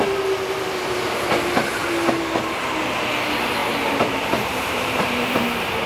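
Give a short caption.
Tokyo Metro 05 series electric train passing on elevated track, wheels clattering over rail joints. Its motor whine falls steadily in pitch as the train slows.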